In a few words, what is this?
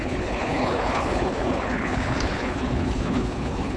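thunderstorm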